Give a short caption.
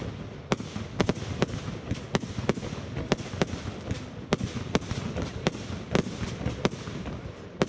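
Fireworks display.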